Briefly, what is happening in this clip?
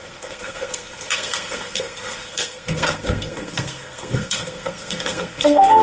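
Footsteps and small knocks.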